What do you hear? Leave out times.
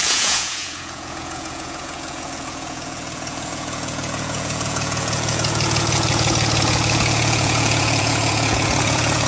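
Mercedes-Benz inline diesel engine of a freshly overhauled 250 kVA generator set starting.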